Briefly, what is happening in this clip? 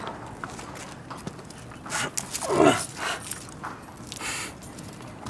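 Horse hooves clip-clopping on stone paving.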